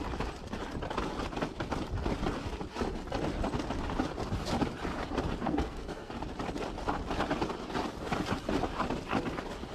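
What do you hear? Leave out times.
Mountain bike descending a rocky, gravelly trail: tyres crunching over loose stone and the bike rattling with frequent sharp knocks, under a heavy, uneven rumble of wind buffeting the camera microphone.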